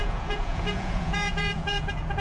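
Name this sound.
car horn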